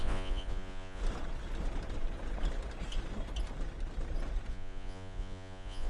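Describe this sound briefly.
A car driving slowly along a bumpy dirt track: a steady low rumble of engine and tyres, with a few sharp knocks and rattles from the body as it goes over bumps.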